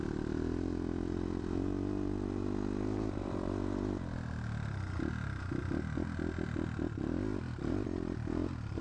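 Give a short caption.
Dirt bike engine being ridden hard, its pitch climbing and dropping again and again as the rider revs up and shifts.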